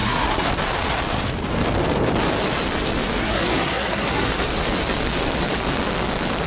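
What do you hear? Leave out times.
Steady wind buffeting the microphone on a jet boat running along a river, with the rush of water and the boat's engine under it.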